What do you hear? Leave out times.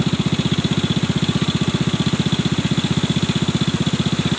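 Diesel tipper truck engine running as the truck pulls away, with a lot of hiss above the engine note.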